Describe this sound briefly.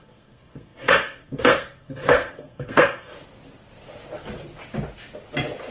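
A paintbrush scrubbing paint onto rough brick, in quick rubbing strokes.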